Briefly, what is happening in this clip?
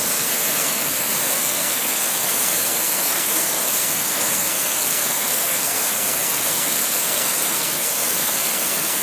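Waterfall cascading down stepped rock ledges into a pool: a steady, unbroken rush of falling water.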